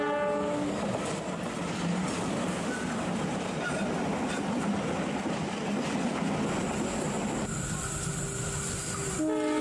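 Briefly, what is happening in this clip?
Diesel-hauled passenger trains passing, the locomotive engine rumbling and the wheels clattering over the rails.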